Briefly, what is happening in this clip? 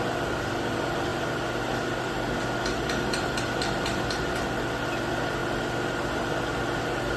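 Sharp HMV CNC knee mill running a pocket-milling program in a wooden block: a steady hum with a constant high whine from the spindle drive, and a few faint ticks along the way.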